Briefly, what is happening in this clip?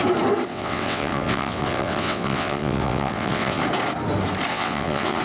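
Hydraulic excavator's bucket crushing and breaking through the wooden debris of a demolished house: a continuous crunching with many sharp cracks of splintering timber.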